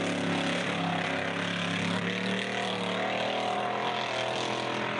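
Off-road race truck's engine running hard at high revs under full throttle, its pitch wavering and climbing a little partway through.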